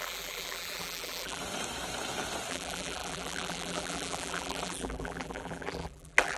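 Chopped tomatoes, peppers and onions frying in a pot, a steady sizzling hiss. About five seconds in the sound changes: a sharp knock, then a brief wet sound from the sauce.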